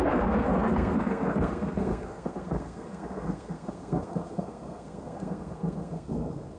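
Thunder: a sudden crack at the start, then a rolling rumble that fades out over several seconds.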